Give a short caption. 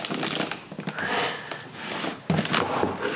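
A cardboard shipping box being opened by hand: packing tape tearing and cardboard rustling and scraping, with a few sharp clicks.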